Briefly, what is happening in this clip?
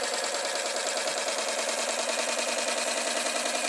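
Peake No. 6 'Hypnocycle' model steam engine running steadily on steam, a fast, even run of rapid exhaust beats and mechanical clatter.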